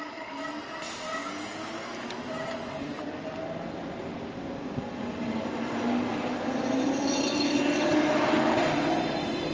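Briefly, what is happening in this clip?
Berlin S-Bahn class 480 electric train pulling away and accelerating past, its traction motors whining in several tones that climb steadily in pitch.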